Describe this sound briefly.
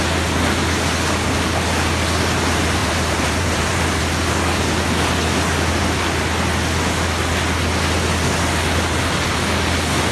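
Bow wave rushing and hissing steadily as the boat's hull cuts through the sea, with a constant low drone underneath.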